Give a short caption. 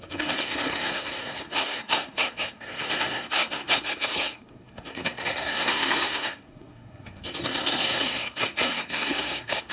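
A long-handled turning tool cuts into a large red-wood log spinning on a big wood lathe, making a loud continuous rasping scrape as chips are torn off.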